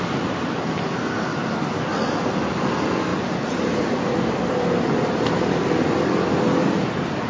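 Steady city-street ambience: a continuous hum of road traffic, with a faint engine tone through the middle.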